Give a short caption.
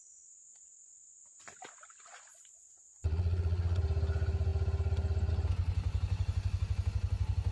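Insects buzzing steadily with a few light clicks.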